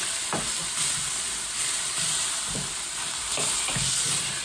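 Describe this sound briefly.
Diced onion frying in a stainless steel pan, with a steady sizzle, while a wooden spatula stirs it with scattered scrapes and taps against the pan.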